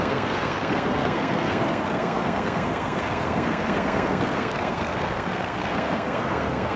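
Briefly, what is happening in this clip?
Motorcycle riding at a steady pace: loud, steady wind rushing over the microphone, with the engine's note faintly underneath, drifting slowly up and down in pitch.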